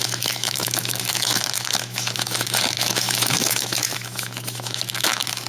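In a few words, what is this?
card pack wrapper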